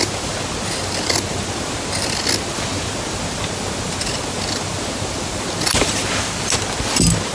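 Small embroidery scissors snipping through thin cotton fabric in a few faint, soft cuts, followed near the end by three sharp clicks, the last one the loudest.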